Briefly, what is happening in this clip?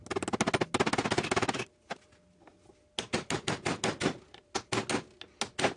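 Light metallic clicks.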